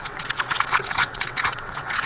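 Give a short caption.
Trading card pack wrapper being torn open and crinkled.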